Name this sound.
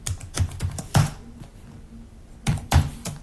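computer keyboard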